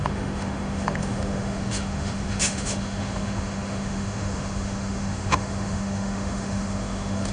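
Shih Tzu puppies scampering on a concrete patio, with scattered sharp clicks and taps, loudest in a quick cluster about two and a half seconds in. Under them runs a steady low hum.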